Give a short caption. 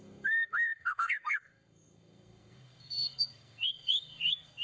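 White-rumped shama singing in full voice.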